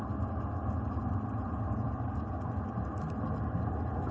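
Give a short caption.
Steady underwater rumble with faint steady hums and a few faint scattered clicks.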